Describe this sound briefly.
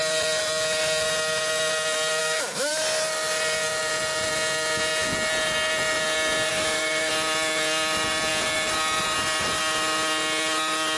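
Stihl KombiSystem power tool running at high speed along a boxwood hedge, with a steady, even-pitched engine whine.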